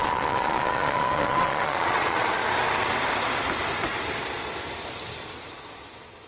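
A KiHa 40 diesel railcar running past, loud with a steady high whine for the first couple of seconds, then fading steadily away into the distance.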